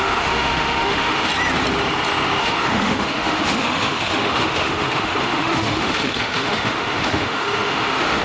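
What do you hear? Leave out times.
Peterbilt McNeilus ZR automated side-loading garbage truck at work: the engine runs steadily under the truck's working noise, with a few sharp knocks and a slow high whine that rises and falls.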